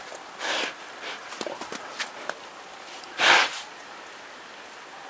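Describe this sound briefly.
Brown bear sniffing and snorting with its nose in the snow.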